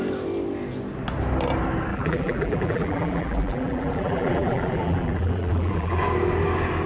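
Hard, dried wild dổi seeds rattling and clicking against a small glass jar as they are tipped out into a hand, a quick run of clicks.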